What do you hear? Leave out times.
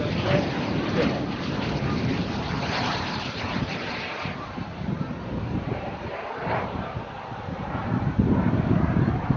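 Twin JetCat P200 model turbojets of a jet-powered Cri-Cri microlight in flight.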